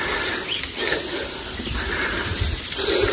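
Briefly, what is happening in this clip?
Mountain bike rolling along a rough concrete lane: tyre and drivetrain noise with uneven low rumbles of wind on the microphone.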